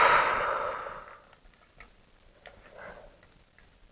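A woman's long breathy sigh that fades away over about a second, then a few faint ticks as the rod and glass bowl are handled.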